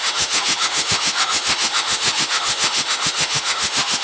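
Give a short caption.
Kirloskar 4R-1040 four-cylinder diesel being cranked on its electric starter motor in one long, continuous turn-over, a fast even chugging of compression strokes that starts abruptly. With the exhaust manifold off, the cranking pumps water out of the flooded cylinders through the open exhaust ports.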